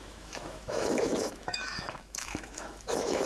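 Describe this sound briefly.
Close-up eating sounds.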